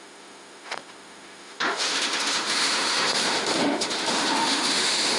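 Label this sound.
shower door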